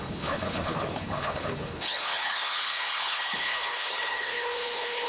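Irregular tapping and scraping on timber, then about two seconds in an electric router starts with a rising whine and runs steadily, with a high whine over the hum of a dust extractor.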